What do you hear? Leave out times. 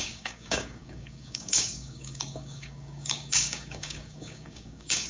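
Irregular crisp clicks and snaps of fresh green beans being broken and trimmed by hand.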